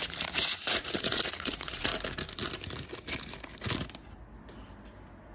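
Foil trading-card booster pack wrapper crinkling and tearing open by hand for about four seconds, then stopping; after that only faint clicks of the cards being handled.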